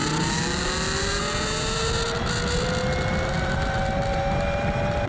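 Minibike accelerating as it approaches, its motor's pitch rising smoothly and steadily for about five seconds before cutting off suddenly near the end.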